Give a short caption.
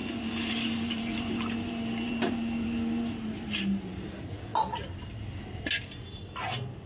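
A flat metal spatula clanks and scrapes against a metal cooking pan as a potato and papaya curry is stirred.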